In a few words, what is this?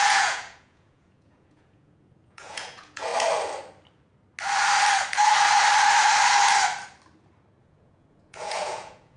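electric motor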